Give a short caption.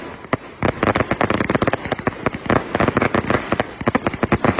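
Consumer fireworks grand finale: a dense, unbroken barrage of bangs and crackles as multi-shot cakes and shells go off in rapid succession.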